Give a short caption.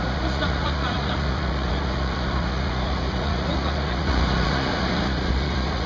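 Tracked underwater cleaning robot's motors running with a steady low hum as it crawls out of the shallows onto the sand.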